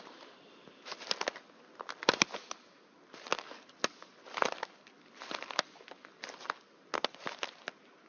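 Footsteps on dry fallen leaves and twigs in a forest, each step a crackling crunch with small snaps of breaking branches, about one step a second.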